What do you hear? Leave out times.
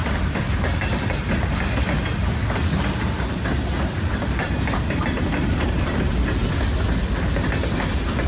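Freight cars, boxcars and covered hoppers, rolling steadily past on the track: the continuous rolling noise of steel wheels on rail, with repeated clacks as the wheels cross the rail joints.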